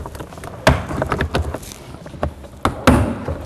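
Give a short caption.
Plastic push-pin retainer clips of a Cadillac SRX rear door panel popping out of the door one by one as a trim tool pries the panel away.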